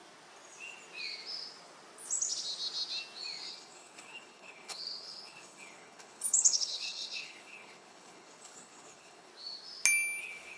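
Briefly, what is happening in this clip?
Songbirds singing.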